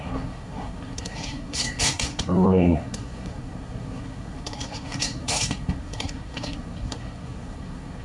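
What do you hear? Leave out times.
Mason jar lid parts clicking and scraping as a fermentation lid and metal screw band are fitted onto a glass jar and hand-tightened.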